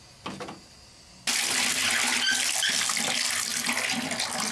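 Water running hard from an opened faucet, starting abruptly about one and a half seconds in, as the newly repressurized line is flushed and rust chunks from the old galvanized pipe come out. A short knock-like sound comes just before it.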